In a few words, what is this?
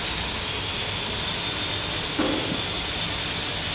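labeling machine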